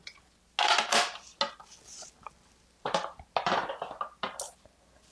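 White cardstock being folded along a fresh score line: a sharp crackle about half a second in, then softer rustling and crackling a couple of seconds later as the fold is worked.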